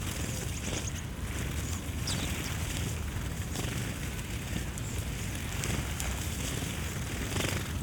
dozens of sparrows fluttering on fence, in the bushes, around birdseed, at one of the many little sanctuaries at tempelhof